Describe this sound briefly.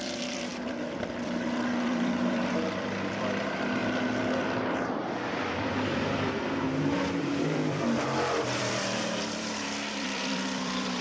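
Big-block V8 engines of Can-Am race cars running hard, the engine note climbing as they accelerate and dropping back at gear changes.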